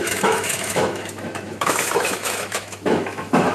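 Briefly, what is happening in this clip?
Metal cutlery and dishes clattering as they are handled and piled, with many sharp, irregular clinks. A steady low hum runs underneath.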